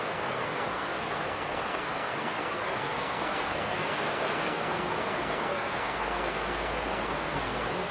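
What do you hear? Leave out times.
A steady rushing noise with faint, indistinct voices underneath, typical of a group murmuring prayers together.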